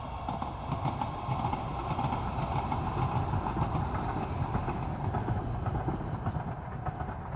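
Two-car Metro Gold Line light rail train passing by, its wheels clicking sharply over the rails. The sound swells to its loudest mid-way and fades as the train moves off.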